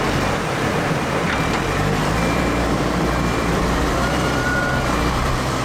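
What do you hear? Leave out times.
Diesel engine of a telehandler working, its pitch rising and falling as it revs, with a reversing alarm beeping in short runs.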